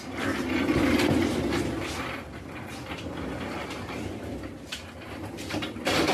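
An engineless Honda Civic coupe being pushed across a concrete garage floor: its tyres and the casters of the dolly under its front end rolling and rumbling. There is a click early on and a sharp knock about five and a half seconds in.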